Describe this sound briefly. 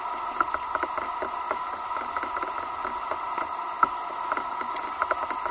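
Underwater ambience picked up through a camera's housing.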